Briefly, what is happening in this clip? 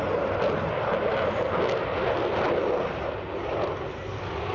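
Lockheed Martin F-22 Raptor's twin Pratt & Whitney F119 turbofans, loud and continuous as the jet maneuvers overhead, the pitch sweeping down and back up as it turns and passes.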